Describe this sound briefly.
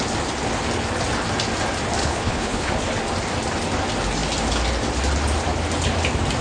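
Steady rain falling on corrugated metal roofing and a wet concrete yard, with scattered sharper drop splashes in the even hiss.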